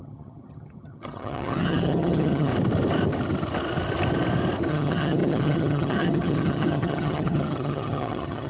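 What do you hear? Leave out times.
RC car driven over rough concrete: its motor whine rises and falls with the throttle over a rumble of tyres and chassis rattle.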